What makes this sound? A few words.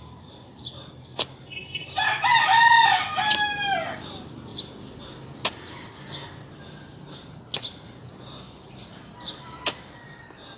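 rooster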